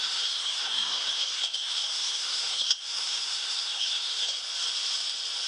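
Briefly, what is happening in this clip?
Greens frying in a pan with a steady sizzle, with a few sharp knocks of stirring.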